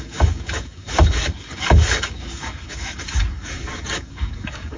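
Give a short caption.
Light metal clicks and scrapes of a wrench being fitted to and worked against an engine oil drain plug from under the car, with rubbing and rustling of clothing. It comes and goes in small knocks.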